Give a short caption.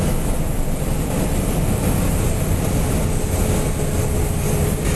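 Fully loaded Chinese-made truck driving at road speed, heard from inside the cab: a steady low engine and road drone with a faint whine.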